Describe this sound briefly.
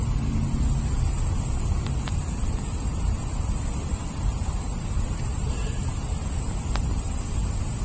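Crickets trilling: one continuous high-pitched trill over a low background rumble.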